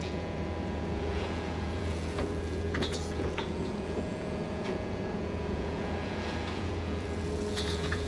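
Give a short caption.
Mini excavator's diesel engine running steadily.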